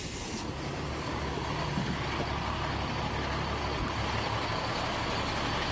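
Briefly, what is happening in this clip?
Aboard a 2004 Neoplan AN459 articulated bus, heard from the rear of the cabin.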